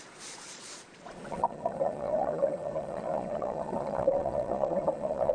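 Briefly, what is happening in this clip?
Muffled underwater ambience.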